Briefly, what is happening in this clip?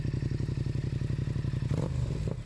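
The 689 cc parallel-twin engine of a 2020 Yamaha XSR700, breathing through an Ixrace MK2 full aftermarket exhaust, starts up on the electric starter and settles into a steady idle.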